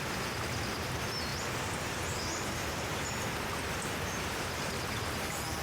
Miur Wood hikers 2, California
morning hikers in Miur Wood
Marin, California, United States of America